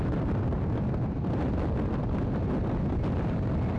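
Heavy wind buffeting a microphone held out of a moving train's coach window, steady and loud, with the train's running noise on the track underneath.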